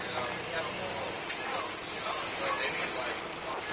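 Cabin noise inside a 2005 Gillig Phantom transit bus, its Cummins ISL diesel and Voith transmission running steadily, with people talking in the background.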